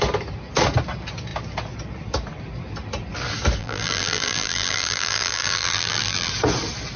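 Metal parts of a dual-monitor mount being handled and fitted with screws: scattered clicks and knocks, the loudest two near the end, and a steady noise lasting two to three seconds a little past halfway.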